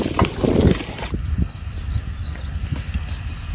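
Bicycle rolling over a rough dirt track: a steady low road rumble with sharp knocks and rattles from the bike and its handlebar mount over the bumps, mostly in the first second or so, then a quieter rumble.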